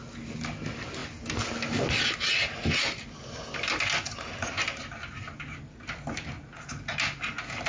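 Cables being handled and tucked inside a PC case: irregular light rustles and small plastic clicks, loudest about three seconds in.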